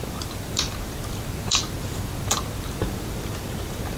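Wet mouth clicks of tongue and lips close to a microphone: four or five sharp, separate clicks with pauses between, the loudest about halfway through.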